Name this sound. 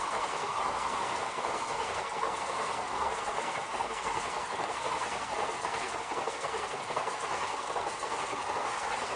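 passing train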